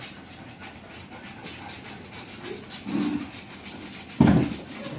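Small dog panting in quick, even breaths, with one brief loud sound about three-quarters of the way through.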